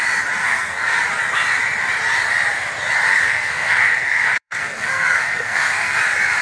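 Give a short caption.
A continuous din of many birds calling at once, a dense chorus of cawing from a large flock in the mangroves.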